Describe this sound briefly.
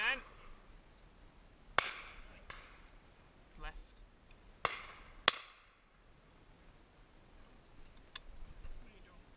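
Shotguns firing at driven duck: about a dozen shots at irregular intervals, some close and loud, others fainter and further off, each with a short echo.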